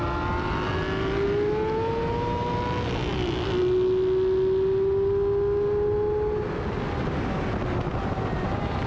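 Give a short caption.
Racing motorcycle engine heard onboard at speed under a steady rush of noise.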